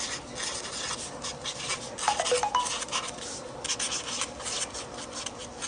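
A white pen scratching across a textured, acrylic-painted journal page in short, irregular strokes as words are hand-written.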